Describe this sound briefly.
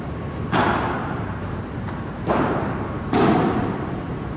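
Padel ball hits in a rally.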